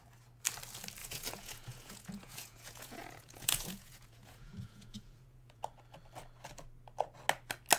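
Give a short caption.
Plastic shrink wrap and a trading-card pack wrapper being torn open and crumpled by hand, in irregular crackles and sharp snaps. A steady low hum runs underneath.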